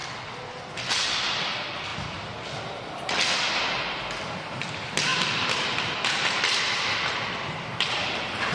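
Roller hockey play: about five sharp knocks of sticks striking the puck, each ringing on in the echo of a large gym, over a steady background of rink noise.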